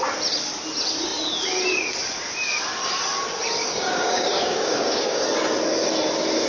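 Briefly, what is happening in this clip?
Rural outdoor ambience.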